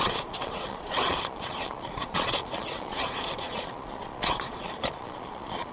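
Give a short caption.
Knife blade scraping against a bundle of dry grass stalks in a series of short strokes.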